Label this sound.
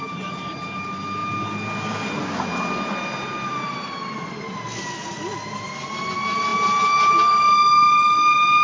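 siren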